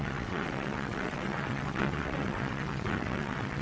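Continuous low rumble with a few faint thumps: the battle noise of anti-aircraft fire and bombing on an old wartime newsreel soundtrack.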